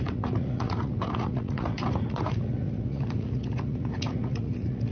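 Quick small clicks and taps of hands handling a small plastic toy package, dense for the first couple of seconds and then sparse, over a steady low hum.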